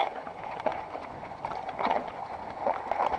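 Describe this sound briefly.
Mountain bike riding down rough, rocky dirt singletrack: a steady rush of tyres and air, with frequent rattling and sharp clacks as the bike hits rocks and bumps.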